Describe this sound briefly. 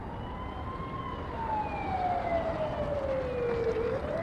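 Police car siren in a slow wail: one long rise and fall in pitch.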